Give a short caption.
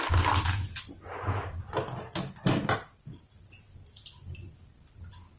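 K'nex plastic rods and connectors being handled and snapped together.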